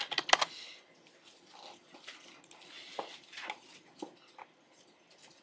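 Typing on a computer keyboard: a quick run of keystrokes in the first second, then only faint scattered clicks and small noises.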